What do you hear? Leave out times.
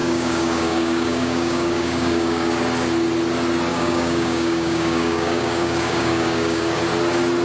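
Corrugated cardboard production line running: a steady machine hum with a few held tones over an even mechanical noise, unchanging throughout.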